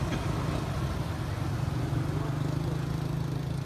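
A motor vehicle's engine idling with a steady low drone.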